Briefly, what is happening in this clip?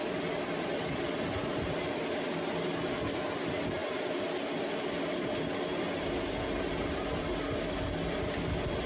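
Stainless-steel centrifugal humidifier running: a steady motor hum with even hiss as it throws out water mist, with irregular low rumbling underneath.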